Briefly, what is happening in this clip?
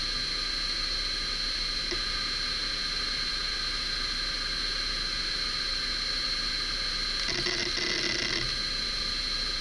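Hitachi Ultrastar DK32EJ-36NC hard drive spinning with a steady high whine while its heads seek and read as Windows loads.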